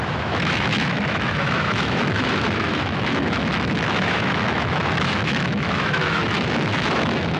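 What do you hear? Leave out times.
Massed British artillery barrage: many guns firing and shells bursting in a dense, unbroken din, with a few falling whistles heard in it.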